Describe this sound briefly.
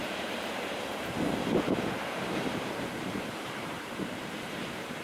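Freight train of open wagons rolling away on the rails, a steady rumble that slowly fades.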